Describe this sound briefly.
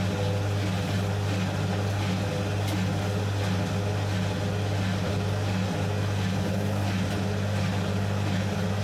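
A row of Hotpoint washing machines started together on a spin-only programme, their motors and drums running with a steady low hum.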